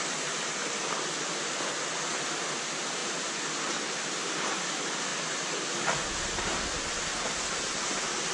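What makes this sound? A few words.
hiss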